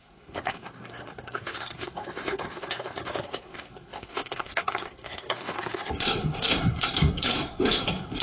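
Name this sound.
sink plumbing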